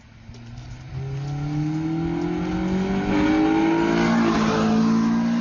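Acura RSX Type-S with a K20 four-cylinder engine accelerating hard past the camera in a drive-by pull. The engine note climbs steadily in pitch, is loudest as the car goes by about three and a half to four and a half seconds in, then drops lower as it moves away.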